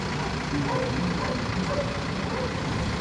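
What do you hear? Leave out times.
Steady city street traffic noise: vehicle engines running and idling.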